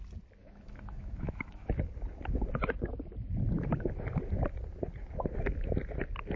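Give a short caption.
Creek water sloshing and splashing around a camera dipped underwater while a hand holds and releases a common carp.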